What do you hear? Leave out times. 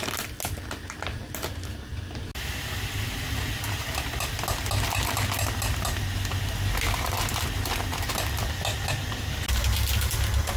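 Plastic instant-ramen packet crinkling and rustling as it is handled, in bursts with sharp crackles.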